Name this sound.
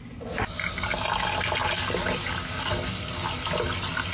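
food preparation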